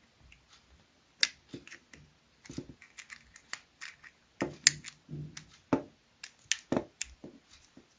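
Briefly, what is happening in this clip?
Plastic housing parts of a Braun Series 5 electric shaver being handled and pressed together, with the rubber cover being slid on.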